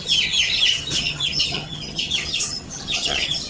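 Aseel chicks in a wire cage peeping: a rapid, continuous run of short, high, falling cheeps, several a second.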